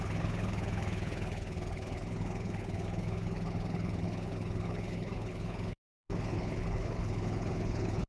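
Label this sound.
boat engine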